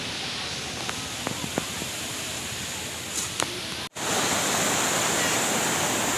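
Steady rushing of a waterfall, an even hiss of falling water with a few faint clicks over it. After a brief break about four seconds in, it comes back louder and steadier.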